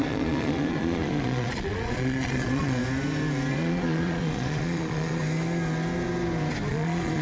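Turbocharged snowmobile engine running hard under throttle while the sled rides through snow, its pitch dropping and climbing back about one and a half seconds in and again near the end, steady in between.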